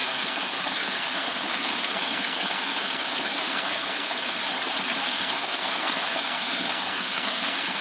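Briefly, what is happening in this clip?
Small waterfall pouring off a rock overhang and splashing into a shallow pool below: a steady, even hiss of falling water.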